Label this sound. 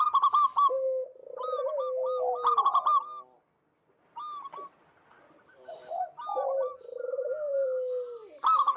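zebra dove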